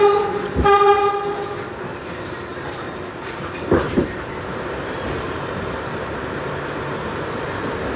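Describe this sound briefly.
Inside an R62A subway car running through a tunnel: a dense, steady rumble of wheels on track that grows slowly louder as the train gathers speed.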